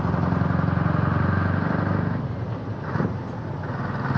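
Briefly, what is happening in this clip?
Heavy truck engine running loud through open exhaust pipes, its pitch stepping up and down as it revs.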